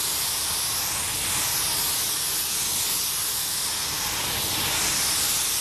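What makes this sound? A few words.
spray gun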